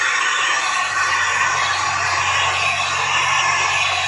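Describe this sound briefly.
Electric heat gun running steadily, its fan blowing an even rushing hiss with a low hum underneath, held against window tint film to shrink it onto the glass.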